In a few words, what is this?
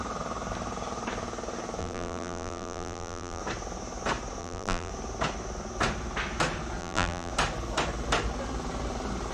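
footsteps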